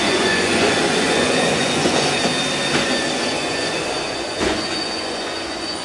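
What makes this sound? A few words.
vacuum cleaner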